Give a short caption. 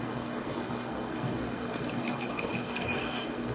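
A 3 mm carving tool slicing grooves in walnut by hand.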